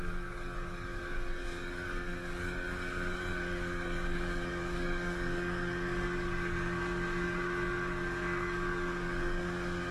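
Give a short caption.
Outboard motor of a small open speedboat running at steady speed under way, a held, even engine tone.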